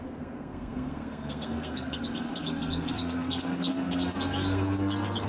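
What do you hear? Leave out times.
European goldfinch singing.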